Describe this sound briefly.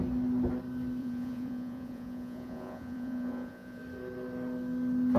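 Bambu Lab X1 Carbon 3D printer running its automated filament-unload routine: a steady motor hum with a fainter higher whine, broken by a few sharp clicks.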